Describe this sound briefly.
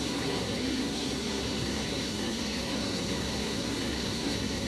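Parsun 2.5 hp outboard motor running steadily at cruising speed, with the rush and splash of the wake behind the boat.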